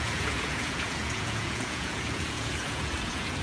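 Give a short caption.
Water trickling and flowing steadily in a shallow garden stream, with a steady low rumble underneath.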